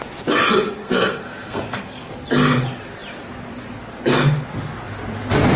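A young man coughing again and again, about five separate dry coughs spread over six seconds. It is portrayed as the persistent cough of a tuberculosis patient.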